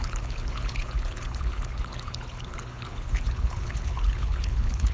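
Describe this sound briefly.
A running mountain stream.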